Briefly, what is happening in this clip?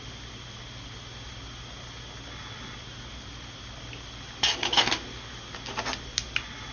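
A steady low hum and faint high whine run throughout.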